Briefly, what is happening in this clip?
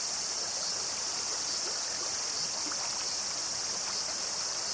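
Shallow mountain stream babbling over rocks: a steady rushing of water with a strong high hiss.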